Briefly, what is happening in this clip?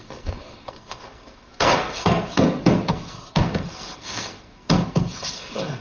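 Hand slapping a car's plastic door-sill trim panel into place, knocking its clips home.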